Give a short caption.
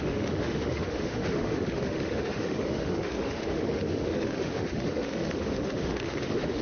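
A 2007 Triumph Sprint ST 1050 being ridden at a steady speed: its three-cylinder engine running evenly under wind rushing over the microphone.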